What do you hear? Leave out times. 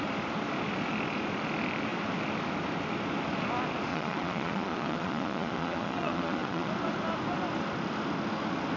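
Steady low engine noise from idling military armoured vehicles, with indistinct voices in the background.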